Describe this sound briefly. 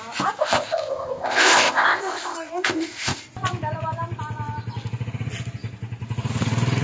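A motor vehicle engine running steadily as it passes, swelling and fading. After a sudden cut it comes back much louder and slowly dies away.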